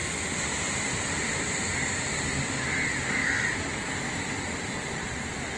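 Steady wash of surf on a rocky shore, with a bird calling twice about two and a half seconds in.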